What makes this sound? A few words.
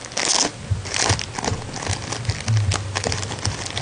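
card sleeve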